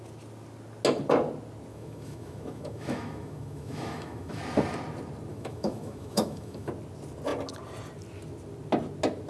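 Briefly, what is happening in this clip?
Scattered small clicks and knocks as a metal tailgate latch rod and its plastic retainer clip are worked onto the latch with needle-nose pliers.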